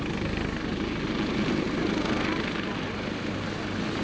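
AgustaWestland HH-139A (AW139) helicopter hovering low, its five-blade main rotor and twin turboshaft engines running steadily and loudly.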